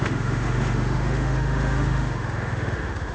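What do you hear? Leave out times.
Small vehicle engine running steadily with a fast, even pulse.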